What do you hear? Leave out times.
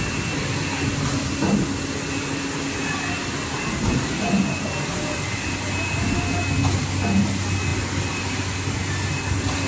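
EPE foam sheet cutting machine running with a steady hum and a faint high whine.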